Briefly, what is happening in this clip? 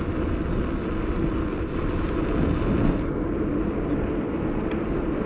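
Steady wind and road noise while riding a bicycle on an asphalt road.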